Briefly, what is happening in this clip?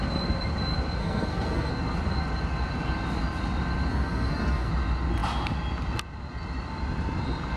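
BNSF freight train with diesel locomotives passing close by: a steady heavy rumble of engines and rolling wheels, with long high wheel squeals held over it and a few sharp clanks.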